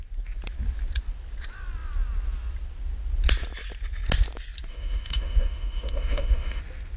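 Two shotgun shots fired in quick succession, under a second apart, from a Miroku MK70 over-and-under: both barrels discharged, the first about three and a half seconds in.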